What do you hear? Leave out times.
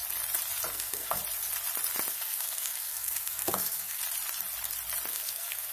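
Masala-coated fish steaks shallow-frying in hot oil in a nonstick pan: a steady sizzle with a few sharp pops.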